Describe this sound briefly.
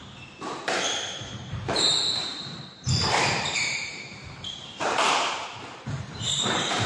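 Squash rally.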